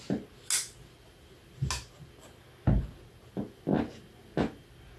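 Two Sun TS59 titanium frame-lock folding knife being worked by hand: a string of about eight short clicks and knocks as the blade swings and the handle is handled. The sharpest, brightest click comes under a second in.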